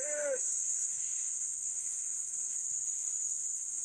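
Steady high-pitched insect drone. A short pitched call rises and falls right at the start, and a fainter one comes near the end.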